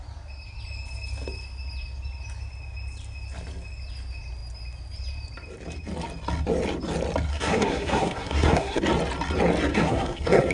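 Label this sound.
pouring liquid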